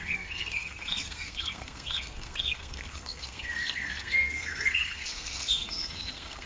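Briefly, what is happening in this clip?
Water pouring and trickling steadily from a miniature water pump's outlet into a small channel.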